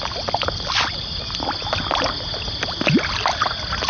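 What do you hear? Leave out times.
Fish feeding at the surface of a pond.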